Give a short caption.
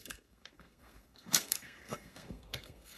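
People eating cake.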